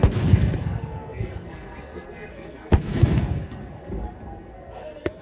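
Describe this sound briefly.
Firecrackers bursting in a burning Ravana effigy.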